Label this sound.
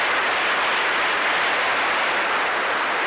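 motorcycle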